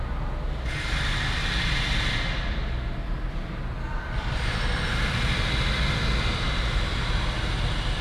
Zhuzhong Station, 新竹縣竹東鎮 - Construction sound
In the station hall, Construction sound